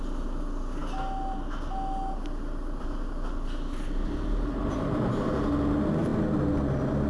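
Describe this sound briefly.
Mercedes-Benz Citaro city bus diesel engine idling, with two pairs of short high beeps.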